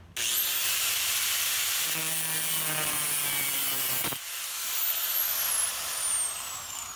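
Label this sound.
bench grinder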